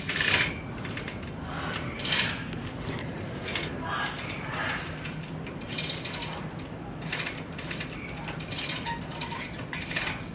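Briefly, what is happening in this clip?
Chain-driven sprocket ratchet mechanism on a lever-rocked axle clicking irregularly, with its chains rattling, as the lever chain rocks up and down and the armed locking ratchet lets the axle turn only one way, winding up a string to lift a mass.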